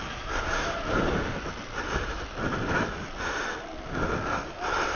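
Electric off-road motorbike's motor whining in repeated surges as the throttle comes on and off, about once a second, over the steady rumble and rattle of the bike running across a dirt track.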